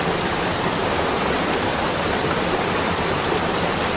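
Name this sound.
flowing water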